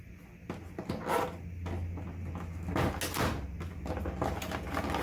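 Clear moulded plastic packaging tray crackling and clicking as a ring light is lifted out of its insert, with two sharp snaps about two and a half and three seconds in.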